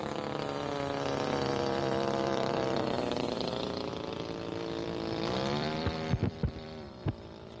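The 30cc gasoline engine of an RC Ultra Stick model airplane running in flight overhead. Its pitch sinks slowly, rises sharply about five and a half seconds in, then drops and fades a little. A few brief low thumps come near the end.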